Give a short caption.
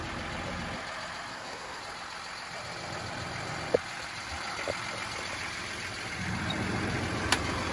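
Low, steady rumble of an idling engine.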